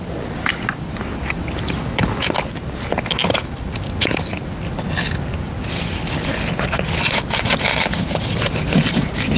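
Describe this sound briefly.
Knife blade scraping and clicking against the shell of a large freshwater pearl mussel as it is worked into the gap to pry the shell open. Irregular sharp clicks and short scrapes.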